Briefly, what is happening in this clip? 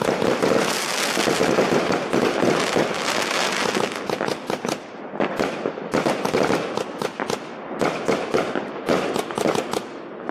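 A Lesli Bloodhound 25 mm compound firework cake firing a fast, unbroken barrage: shells launching and bursting in a dense run of sharp bangs, one on top of the next.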